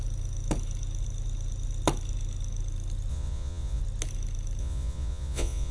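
Mini DC electric motor of a homemade plywood turntable running with a faint, steady high whine and low hum, driving the platter through a rubber-band belt. Four sharp clicks come at uneven intervals of one to two seconds.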